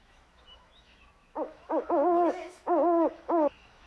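An owl hooting: a run of about five pitched calls, short and long, starting about one and a half seconds in.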